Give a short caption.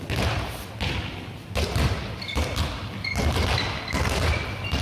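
Handballs being thrown, caught and bounced on a sports hall floor.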